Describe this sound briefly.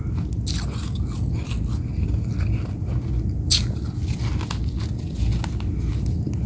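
Fresh freezer frost being bitten and chewed, a continuous irregular crisp crunching with a few louder crunches.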